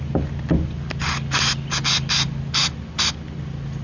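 Aerosol can of battery terminal protector spraying in about six short hissing bursts, coating the winch controller's wire terminals against corrosion and water. Two light knocks come first.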